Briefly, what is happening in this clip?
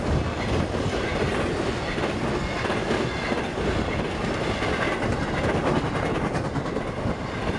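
A freight locomotive's air horn blows four blasts, long, long, short, long: the standard signal for a grade crossing.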